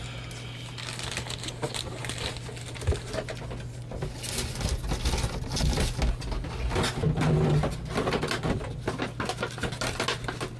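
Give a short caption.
Hands handling a plastic figurine, its base and small accessory pieces: irregular clicks, taps and rustling.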